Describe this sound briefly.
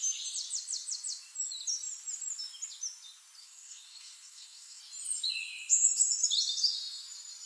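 Songbird singing.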